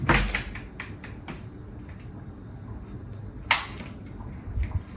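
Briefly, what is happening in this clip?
52-inch SMC Hampton Bay Landmark ceiling fan running with a low rumble, broken by irregular sharp knocks and clatter, three of them loud, as the badly out-of-balance fan wobbles. The imbalance comes from a bent blade iron.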